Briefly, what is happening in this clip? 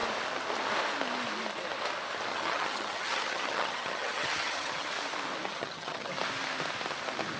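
Continuous splashing and rushing of water in a polar bear's pool, as a stream pours from a wall pipe into the pool and the bear wades through the water. The level rises and falls in surges, with one louder splash late on.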